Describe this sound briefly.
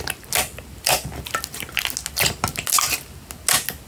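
Glossy slime being pressed and squeezed by hand, giving sharp, irregular pops and clicks as trapped air bursts out, some two dozen of them.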